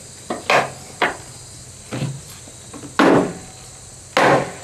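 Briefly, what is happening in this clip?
Scattered clicks and knocks as a sanding belt is fitted to a bench belt-and-disc sander.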